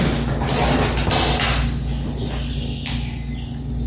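Kraft paper being handled: three short rustles and scrapes in the first second and a half, then fainter rubbing.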